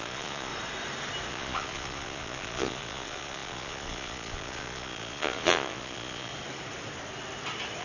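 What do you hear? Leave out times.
Steady rumbling background noise over a large cast iron pan of shakshuka cooking.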